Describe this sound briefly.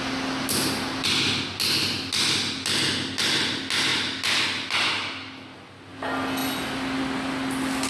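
Claw hammer striking a steel chisel to cut old solid-wood parquet strips out of a floor. The blows come in quick runs with pauses between, over a steady low hum.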